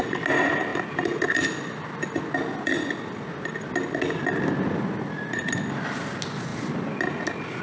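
Small screwdriver working the screws of a hard disk drive's platter clamp: irregular light metallic clicks and clinks, some with a brief ringing tone, with a quieter gap past the middle.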